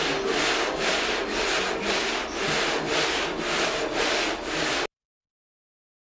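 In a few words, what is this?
hand sanding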